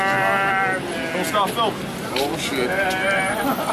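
A man's voice making loud, wavering cries without words: one held for about a second, then shorter sounds that slide up and down in pitch.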